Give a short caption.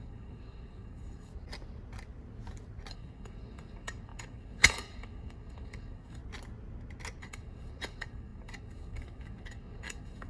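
Irregular small metallic clicks and taps from handling an old hand drill and working pliers on it.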